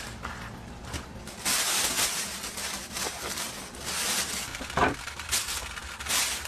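A knife cutting through crispy roast meat, crunching and crackling in uneven bursts with a few sharp clicks.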